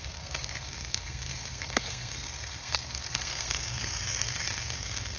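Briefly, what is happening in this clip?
Charcoal fire crackling under wire grill baskets of fish, with fat sizzling on the coals and scattered sharp pops over a steady low rumble.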